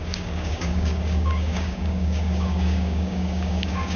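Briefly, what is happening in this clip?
Otis traction elevator car travelling upward.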